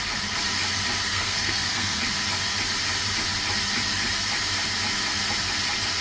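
3D printer running a PLA print: a steady whirring hiss of its fans and motors with a faint low hum, unchanging throughout.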